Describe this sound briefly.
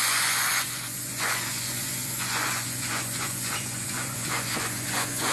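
Steady drone of a truck-mounted carpet-cleaning machine running, with a hand tool rubbing and scrubbing across microfiber upholstery.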